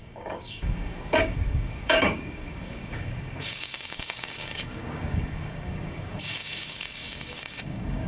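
Stick-welding arc crackling and hissing in two bursts of about a second each, the first about three and a half seconds in and the second about six and a half seconds in. Before them, two sharp metal knocks come close together.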